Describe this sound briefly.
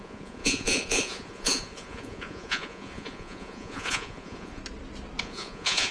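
Metal parts clinking and tapping against a steel transformer tank flange as they are handled.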